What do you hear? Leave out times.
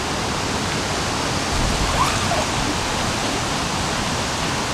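Mountain stream rushing steadily over rocks, with a few faint taps and clicks on top.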